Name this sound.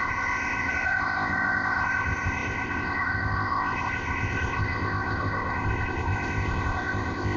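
ambulance siren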